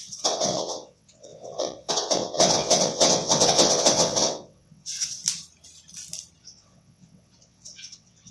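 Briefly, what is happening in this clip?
Noodle cake shallow-frying in hot oil in a wok, sizzling and crackling in three long bursts, with only faint crackles between them.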